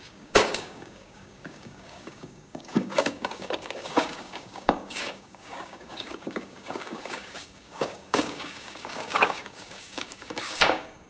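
A document folder and its papers being handled: repeated clacks and rustles as the folder is opened and pages are flipped, with one sharp knock about half a second in.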